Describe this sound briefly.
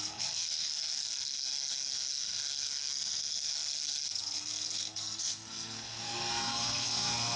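Backpack brush cutter's engine running at wavering revs.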